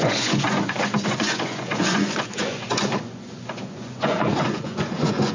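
Rustling and light wooden knocks from people moving about and handling papers and furniture, with a quieter spell a little past the middle.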